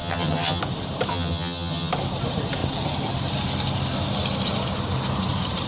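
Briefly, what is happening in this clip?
A few sharp metallic clicks and taps from pliers and parts being handled in a car's engine bay, over a steady low background hum.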